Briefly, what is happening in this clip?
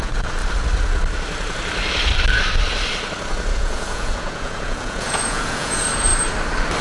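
Motor vehicle noise.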